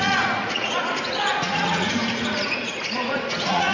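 Basketball being dribbled on a wooden court while players' sneakers give short squeaks on the floor, over a steady arena murmur.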